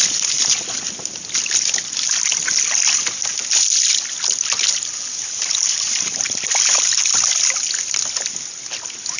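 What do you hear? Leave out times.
Water on a kayak hull.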